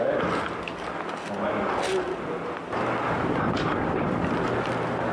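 Indistinct distant voices with a few faint clicks and knocks, and a low hum that comes in about halfway through.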